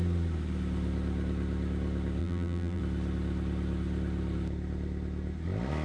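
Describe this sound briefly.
VW GTI engine running loud through an open downpipe, with no catback exhaust fitted.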